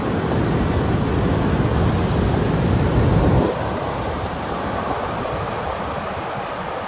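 Wind buffeting the microphone as a low rumble over a steady rushing hiss; the rumble cuts off abruptly a little over halfway through, leaving the lighter hiss.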